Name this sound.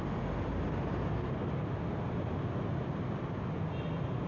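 traffic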